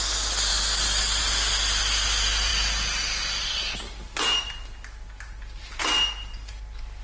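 A long hissing breath of vape vapour lasting about four seconds and slowly fading. Then two short, sharp clicks about a second and a half apart.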